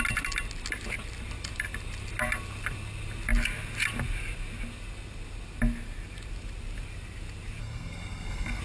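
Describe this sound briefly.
Off-road 4x4 truck engines running at low speed as the trucks crawl up a rough dirt trail, with scattered sharp knocks and clatters.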